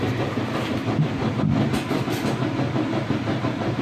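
Steady background hiss with a few faint knocks and rustles of a paperback book being handled and lifted off a table.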